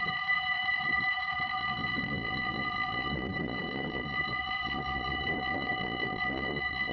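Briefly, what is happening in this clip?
Dutch level-crossing warning bells ringing steadily as the half-barriers close for an oncoming train.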